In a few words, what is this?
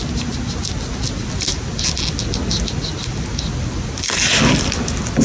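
handling noise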